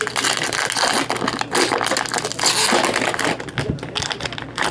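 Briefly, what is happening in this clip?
Foil wrappers of trading-card packs being handled, torn open and crinkled by hand, in irregular bursts.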